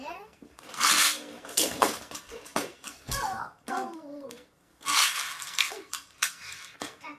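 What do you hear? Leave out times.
Children's voices talking and exclaiming over Beyblade spinning tops clattering in a shallow plastic tub, with several short, loud bursts of noise.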